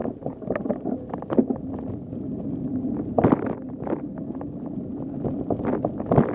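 Mountain bike riding over a bumpy trail: a steady rumble of tyres with frequent rattles and knocks from the bike, two harder knocks about three and a half and six and a half seconds in.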